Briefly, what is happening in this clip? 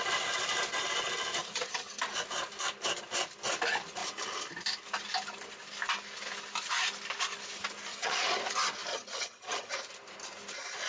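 Heavy cast-iron milling machine accessories being handled in a wooden crate: irregular metal knocks and clanks, scraping of iron on wood, and a lifting chain clinking and rattling in steady stretches. A brief loud rush of noise opens it.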